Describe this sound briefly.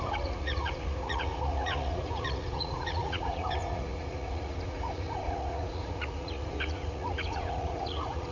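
Wild birds calling together: a dense run of quick high chirps with repeated lower falling calls throughout, over a steady low hum.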